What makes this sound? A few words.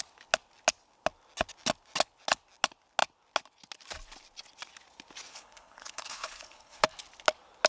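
wood splitting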